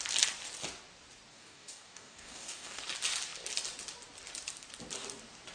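Paper rustling and crinkling as a printed manual and loose paperwork are handled and lifted out of a cardboard box, in short irregular bursts with a quieter stretch between about a half and two seconds in.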